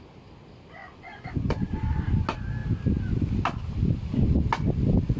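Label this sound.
wind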